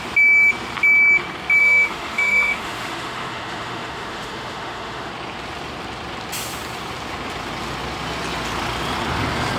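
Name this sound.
truck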